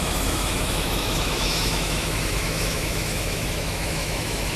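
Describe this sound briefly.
Balkar combine harvester running at full work while cutting wheat: a steady engine and threshing-machinery hum.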